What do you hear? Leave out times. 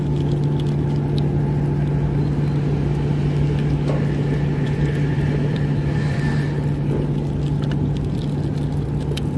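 Steady low hum and rumble throughout, with a few faint, scattered clicks and scrapes as a Eurasian red squirrel handles and nibbles peanuts on a wooden board.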